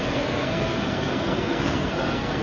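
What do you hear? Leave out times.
Steady mechanical din of machinery running in a veneer mill: a dense, even noise with a faint low hum and no distinct strokes or impacts.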